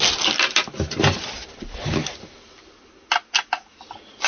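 Handling knocks and rustles as a Lenovo ThinkCentre micro PC's case is picked up and moved about, then a few separate sharp clicks near the end as a Phillips screwdriver turns the screw on the back of the case.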